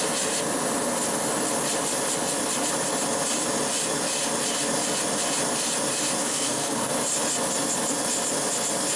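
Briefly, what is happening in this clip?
Steady hiss of an airbrush spraying paint.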